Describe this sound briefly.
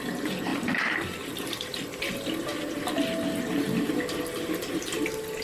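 Bathroom tap running into a sink while makeup brushes are rubbed and rinsed by hand under the stream.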